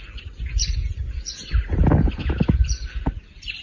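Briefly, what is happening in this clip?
Common starlings singing: many short, high chirps and whistles throughout.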